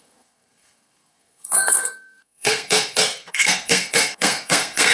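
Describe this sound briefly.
Small pliers and the thin sheet metal of an old toy pistol being taken apart: scattered metallic clicks and short scrapes as the fastening tabs are pried.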